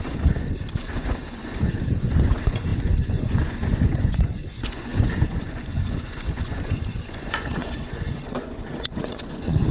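Mountain bike rolling fast down a dirt and gravel trail: tyre rumble and frame rattle under heavy wind buffeting on the microphone, with scattered knocks and a sharp click about eight and a half seconds in.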